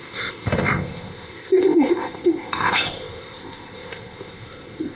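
Kitchen dishes and metal utensils clattering as they are handled, with two sharp knocks: one about a second in and one about three seconds in.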